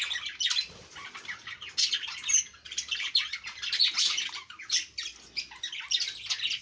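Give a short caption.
A flock of budgerigars chattering, many short high chirps and squawks overlapping without a break.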